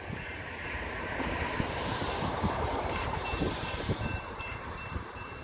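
Freight train tank cars rolling slowly past: a low rumble with irregular knocks, and a rushing noise that swells and fades in the middle.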